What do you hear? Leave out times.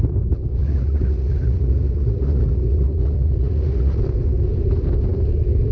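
Loud, steady wind rumble on the microphone of a camera carried on a moving bike, deep and unbroken.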